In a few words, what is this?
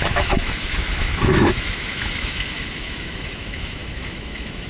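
background noise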